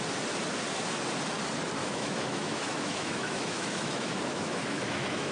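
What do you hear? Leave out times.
Steady rushing of wake water churned up along the hull of a motor boat under way on a river.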